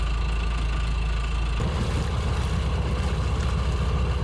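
Sailboat's engine running at low RPM in reverse, backing down to set the anchor; a steady low rumble that shifts about two seconds in.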